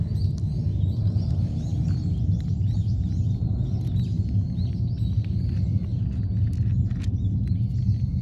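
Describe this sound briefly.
Small birds chirping over and over above a steady low outdoor rumble.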